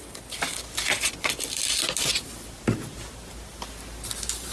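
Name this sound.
paper tearing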